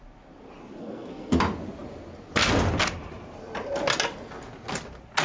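Steel drawers of a Snap-on Epiq tool box sliding on their runners and shutting, with tools rattling inside: a rolling slide, then a series of metal clunks and knocks, the loudest about two and a half seconds in.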